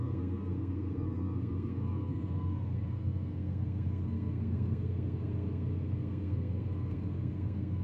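Case IH tractor's diesel engine running steadily under load while pulling a disc harrow through clover, heard from the cab as a constant low drone. A faint higher whine fades out about two and a half seconds in.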